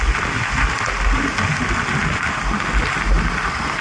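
Outdoor wind noise: a steady hiss with irregular low buffeting rumbles on the phone's microphone.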